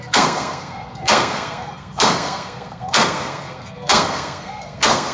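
Handgun being fired in slow aimed fire, six shots about one a second, each ringing out in the echo of an indoor range. The shots stop near the end.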